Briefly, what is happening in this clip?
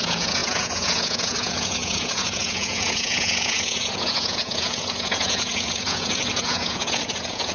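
High-pressure water spray hissing from a pressure washer's gun onto a motorcycle and wet pavement, the hiss swelling and thinning as the jet moves, over the steady hum of the washer's motor.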